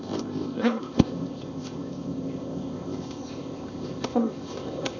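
A defensive honey bee colony buzzing thickly around an opened hive: a steady multi-toned drone, with single bees swelling louder as they fly close past, and a few sharp clicks. The bees are agitated, which the beekeeper takes for Africanized bees.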